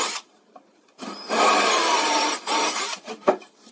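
Cordless drill boring into laminated chipboard in short bursts: the motor's whine under the bit's cutting noise, stopping and restarting a few times. A few sharp clicks and knocks near the end.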